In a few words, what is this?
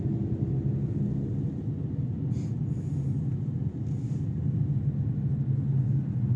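car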